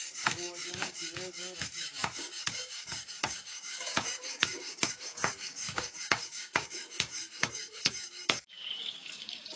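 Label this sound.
meat pounding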